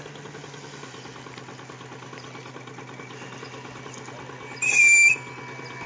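Steady low engine-like drone of radio-controlled model boats running on a pond. About five seconds in comes a short, loud, high-pitched whistle blast of about half a second.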